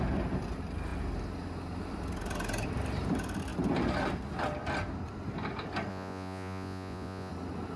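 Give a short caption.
Terex RH30F mining excavator's diesel engine running steadily under load while its Xcentric XR80 ripper breaks rock.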